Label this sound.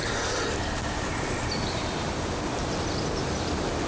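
blowing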